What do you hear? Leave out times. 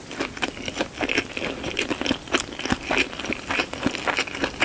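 Close-miked chewing: a person working through mouthfuls of shumai and steamed rice, a dense run of small wet clicks and crunches.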